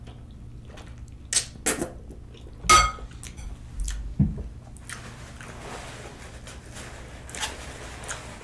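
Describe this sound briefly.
Close-up wet slurping and chewing of a mouthful of very spicy instant noodles, with sharp clicks of a metal fork against a glass bowl.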